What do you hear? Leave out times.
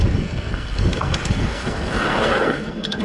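Wind buffeting the microphone of a camera on a moving mountain bike, over the rumble of knobby tyres on a dirt trail, with frequent knocks and rattles from the bike taking bumps.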